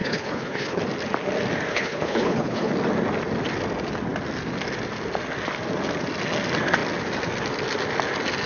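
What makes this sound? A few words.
skateboard wheels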